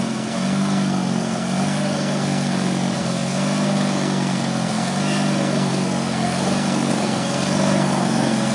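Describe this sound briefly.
MTD 995 garden tractor's engine running steadily under load as it drags a homemade box grader over a gravel driveway.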